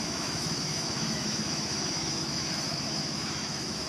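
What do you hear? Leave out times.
Steady high-pitched drone of insects, unbroken, over a low steady rumble.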